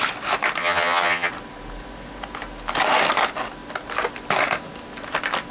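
A plastic blister pack being handled, its stiff plastic crackling and clicking in several irregular spells, loudest about three seconds in.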